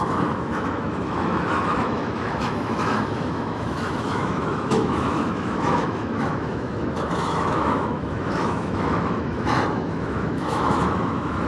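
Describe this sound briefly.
Double-stack intermodal container cars of a freight train rolling past close by: a steady rumble of steel wheels on the rails, with occasional sharp clanks.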